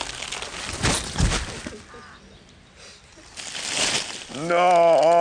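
Brief rustling noises about half a second in, then near the end a voice crying out a long, drawn-out "Non!"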